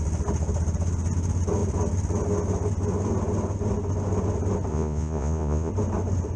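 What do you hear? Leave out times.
Dirt super late model's V8 engine running steadily at low revs, an even deep rumble with a few light rattles, heard through the in-car camera inside the cockpit.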